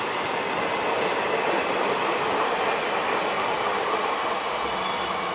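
A rake of railway coaches rolling along the track: a steady rumble and hiss of wheels on rails, with a faint high squeal.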